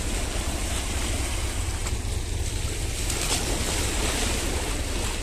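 Sea waves washing over a rocky shore, a steady rush of surf, with wind buffeting the microphone.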